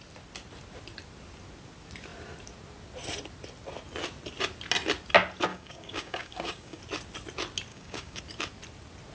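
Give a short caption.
Close-up eating sounds: chewing mouthfuls of rice, with a wooden spoon knocking and scraping against a ceramic rice bowl in scattered clusters of clicks.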